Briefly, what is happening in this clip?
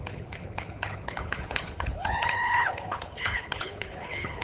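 Voices calling out over steady outdoor street noise, with a quick run of sharp clicks and taps like footsteps on pavement.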